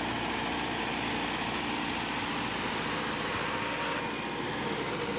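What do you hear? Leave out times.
Massey Ferguson 385 tractor's diesel engine running steadily under load while driving a rear-mounted rotavator through the soil.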